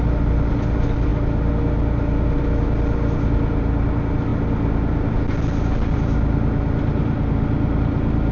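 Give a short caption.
Mercedes-Benz Citaro city bus idling at a stop, its engine giving a steady low hum.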